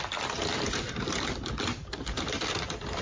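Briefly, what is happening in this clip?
Sheet of paper crinkling and rustling as it is handled.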